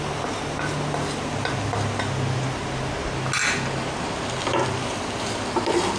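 Wooden spatula tapping and scraping spices off a plate into a pan of mashed potatoes, with scattered light clicks and knocks, a few louder ones in the second half as the spatula strikes the pan and stirring begins.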